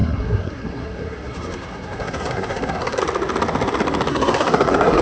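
A passing vehicle running with a fast, even pulsing, growing louder and then cutting off suddenly near the end.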